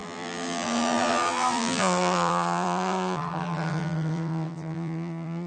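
Rally car passing at racing speed: its engine note grows louder as it approaches, peaks, and drops in pitch as it goes by. About three and a half seconds in the engine note steps down suddenly with a click, then it carries on more quietly as the car pulls away.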